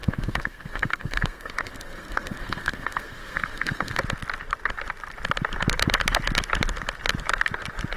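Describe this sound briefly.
Bicycle rolling downhill on a rough dirt and gravel forest track: a steady rush of tyre and rolling noise, full of rattles and sharp knocks as it goes over bumps.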